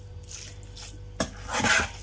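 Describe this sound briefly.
A utensil stirring cooked pasta and stewed meat in an enamel pot: a few soft, wet swishes.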